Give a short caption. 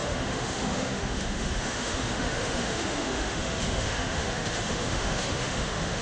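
Echoing indoor swimming-pool hall during water polo play: a steady wash of splashing water and distant voices.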